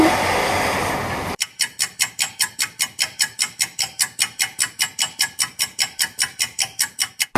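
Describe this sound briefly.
Clock ticking effect.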